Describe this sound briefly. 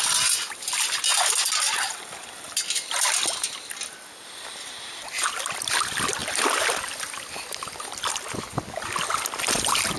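Lake water splashing and sloshing as a perforated metal sand scoop is dug into the bottom and shaken to sift the sand.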